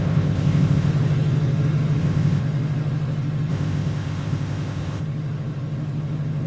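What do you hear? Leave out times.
A couple of short knocks.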